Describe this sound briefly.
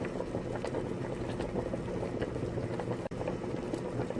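Milky gukbap broth boiling hard in a hot earthenware ttukbaegi: steady, dense bubbling with many fine pops.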